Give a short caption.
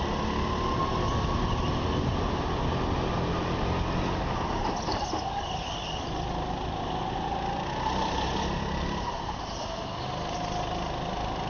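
Kart engine heard from onboard at racing speed, its pitch rising and falling with the throttle through the corners over a constant low rumble.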